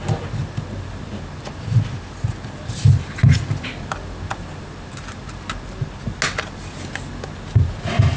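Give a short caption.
Scattered light clicks and taps of a precision screwdriver and fingers handling a smartphone's metal body and small parts.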